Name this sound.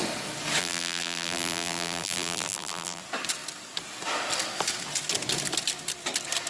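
plastic trays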